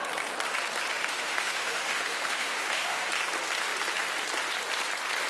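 Theatre audience applauding: steady clapping from a large seated crowd, even in level throughout.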